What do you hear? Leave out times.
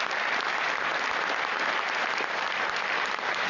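A large audience applauding, a dense, steady sound of many hands clapping.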